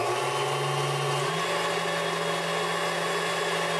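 Electric stand mixer motor whipping heavy cream in a steel bowl. It runs steadily, and its hum steps up in pitch twice as the speed is raised.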